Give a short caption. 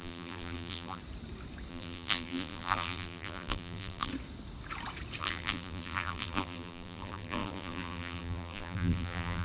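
Splashing and sloshing in shallow muddy water as hands tear out weeds and mud around a coconut-trunk log and the log is shifted.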